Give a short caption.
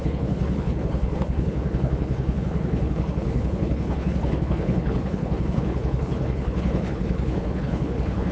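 Small engine of a Mokai motorized kayak running steadily underway, with a fast, even pulsing.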